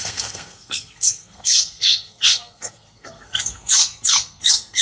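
Newborn baby monkey crying in a quick series of short, high-pitched squeals, about three a second, with a short pause about halfway through.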